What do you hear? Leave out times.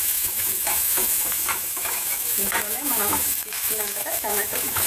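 Onion chunks and tomato wedges frying in butter in a steel pan: a steady sizzle, with a spatula clicking and scraping against the pan as it stirs.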